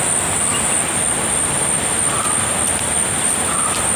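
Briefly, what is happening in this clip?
Insects chirring in a steady, high-pitched drone.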